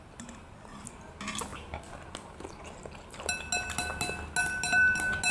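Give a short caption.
Close-up eating sounds: chewing instant noodles in soup, with a metal fork and plastic chopsticks clinking against a ceramic bowl in short, scattered bursts.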